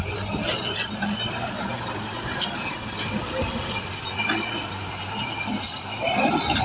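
Heavily loaded truck moving slowly over a rough road: a low, steady engine hum under scattered squeaks, creaks and clanks from the straining body and suspension, with a louder squeal and groan near the end.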